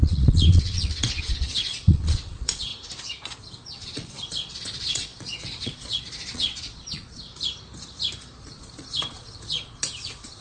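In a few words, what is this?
birds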